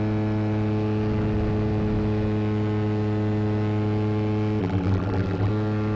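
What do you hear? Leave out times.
Light aircraft's piston engine and propeller droning steadily in flight, heard from inside the cockpit.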